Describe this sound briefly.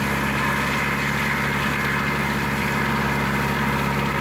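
Lamtrac LTR6125 tracked carrier's diesel engine running steadily under load while its Denis Cimaf 180D disc mulching head spins, grinding into brush and small trees.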